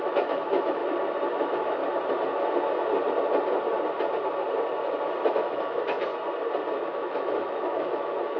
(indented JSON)
{
  "title": "Chianche, Avellino, Italy - train ride-contact mic",
  "date": "2012-07-20 16:19:00",
  "description": "The recording was made on the train between Benevento and Avelino, a rail line that was shut down in October 2012.\nThis recording was made with contact mics.",
  "latitude": "41.03",
  "longitude": "14.78",
  "timezone": "Europe/Rome"
}